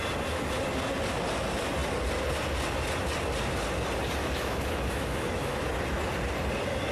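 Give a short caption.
Intermodal freight cars carrying double-stacked containers and trailers rolling past: a steady rumble of steel wheels on rail, with a steady whining tone running through it.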